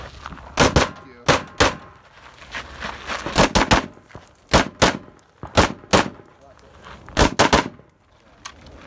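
AR-style semi-automatic rifle firing about a dozen shots, mostly as quick pairs, with short pauses between the pairs as the shooter moves from target to target.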